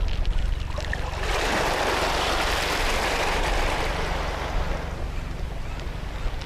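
A small wave washing up the shingle beach: a hiss that swells about a second in and fades a few seconds later, over a steady low rumble.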